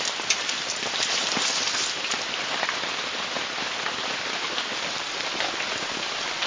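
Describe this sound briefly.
Steady heavy rain pattering on the tent.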